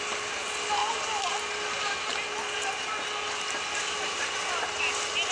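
Ski-slope ambience with a steady faint hum and faint voices. Just before the end, a giant slalom racer's skis carve past close by with a loud hiss of snow.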